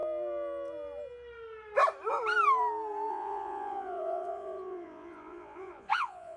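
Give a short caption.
Dogs howling along with a siren, their wavering howls rising and falling over the siren's steady tone.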